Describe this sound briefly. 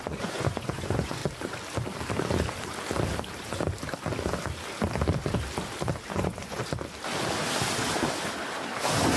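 Steady rain falling.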